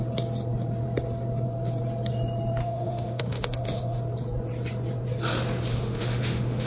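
Steady low room hum with scattered light clicks and rustles, which grow busier from about five and a half seconds in.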